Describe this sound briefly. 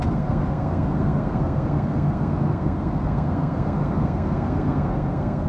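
Airliner passenger-cabin noise in cruise flight: a steady, deep rushing drone of jet engines and air streaming past the fuselage, unchanging throughout.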